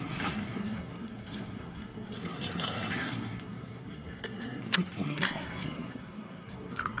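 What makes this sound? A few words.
waves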